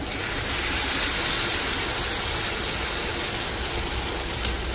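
Hot oil sizzling steadily around corn-and-vegetable fritters frying in a nonstick pan, the hiss swelling about half a second in as another spoonful of batter goes into the oil.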